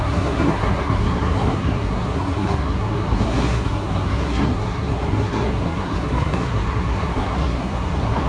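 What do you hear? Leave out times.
Electric local train running, heard from inside the car: a steady low rumble with a steady hum.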